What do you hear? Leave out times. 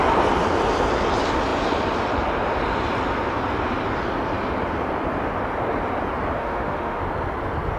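Airbus A320 airliner passing by on its jet engines.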